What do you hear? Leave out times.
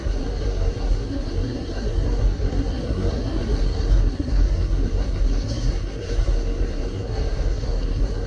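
Racing kart engine running hard at speed, heard from onboard the kart, its pitch rising and falling as the driver accelerates out of corners and lifts into them, over a heavy low rumble.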